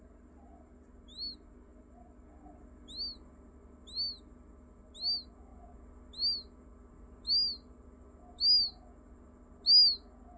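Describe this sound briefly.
Newly hatched quail chick peeping.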